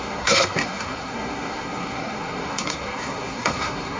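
A handful of short, sharp clicks from a spoon and fork working against a dish, scattered through a steady low hiss.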